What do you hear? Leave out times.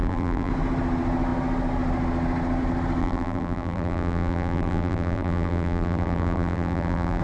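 Tractor diesel engine running steadily under load, its engine note dropping and picking up a few times.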